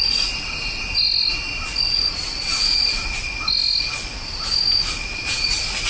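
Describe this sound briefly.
Crickets chirping faintly.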